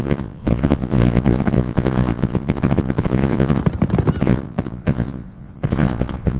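Aerial fireworks display: a rapid, dense barrage of shell bursts and crackling reports, many a second. It eases briefly about five seconds in, then picks up again.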